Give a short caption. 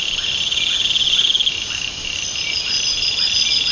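Insects, cricket-like, chirping in a steady background chorus.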